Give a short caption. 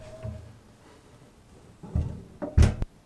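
A few faint knocks and clicks as an AR-style rifle is handled and set into a Tanosteel ProRack gun rack.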